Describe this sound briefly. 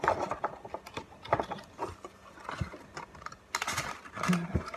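Thin cardstock rustling and crinkling in the hands as paper hearts on a paper flower vase are pinched and shaped with the fingers.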